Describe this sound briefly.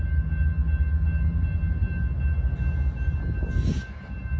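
A railroad crossing warning bell rings steadily over the low rumble of a train at the crossing.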